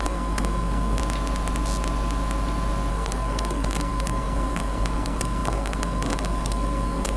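Scattered light clicks of a computer keyboard and mouse while LaTeX source is edited and recompiled, over a steady electrical hum and hiss with a faint high whine.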